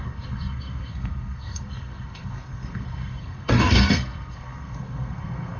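Kitchen handling noise over a low steady hum: a few faint small clinks, then a short loud knock or clatter about four seconds in as the kettle and mate gourd are handled.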